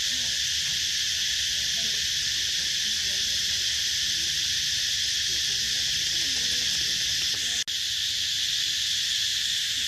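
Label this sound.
insects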